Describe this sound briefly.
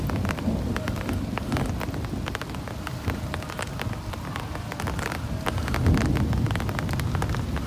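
Rain falling.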